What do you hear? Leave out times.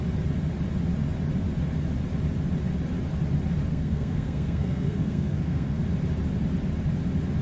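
A steady, unchanging low rumbling drone that does not rise, fall or break.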